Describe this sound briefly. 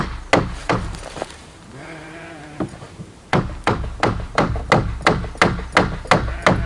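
Hammer driving nails into wooden boards.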